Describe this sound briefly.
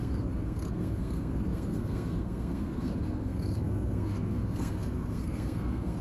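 A cat purring, a steady low rumble.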